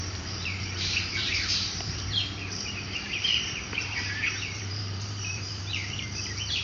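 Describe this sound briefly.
Outdoor ambience of high, irregular chirping calls over a faint low steady hum.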